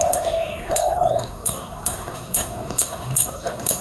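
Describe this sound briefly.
Metal ladle clicking and scraping against a pan while flour is stirred into thick hot milk, in quick irregular clicks. A dove coos in the background: two short notes.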